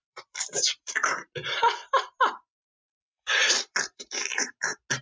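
A man laughing breathily in quick, short bursts, with a pause of under a second about two and a half seconds in.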